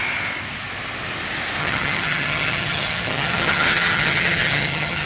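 Road traffic passing, with tyre and engine noise building as a small pickup truck passes close. Its low engine drone is loudest about four seconds in.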